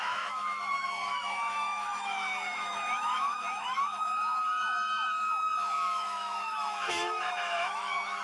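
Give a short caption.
Several emergency vehicle sirens sounding at once as fire apparatus and ambulances pull out, their fast yelping sweeps and slower rising-and-falling wails overlapping.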